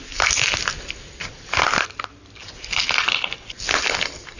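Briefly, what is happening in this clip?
Dried plaster clay coating a balloon being cracked and crushed by hand.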